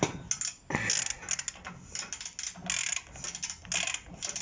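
Ratchet clicking in repeated short bursts as a Proxxon rotating-handle ratchet is worked against a tightened bolt. Its twist-handle drive is slipping: the lower end spins while the head does not turn the bolt.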